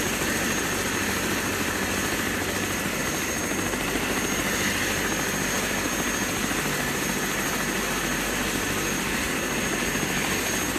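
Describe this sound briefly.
Airbus/Eurocopter AS350 Écureuil helicopter running on the ground during start-up, its single turboshaft engine and turning main and tail rotors giving a steady, even noise with a thin high whine.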